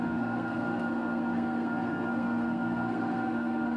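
Steady drone of a Boeing 767-336ER's Rolls-Royce RB211 turbofans in flight, heard inside the cabin: a loud, even rush of air and engine noise with a steady hum of several tones, unchanging throughout.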